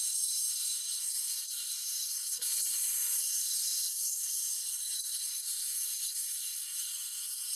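Table saw running with a steady high-pitched whine while its blade cuts through a thick maple block fed on edge, with a louder burst of cutting about two and a half seconds in. It is a hard, smoking cut for a table saw blade.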